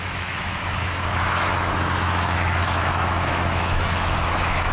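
Interstate highway traffic: a steady low rumble of engines with a hiss of tyres on pavement that swells about a second in, as vehicles pass closer.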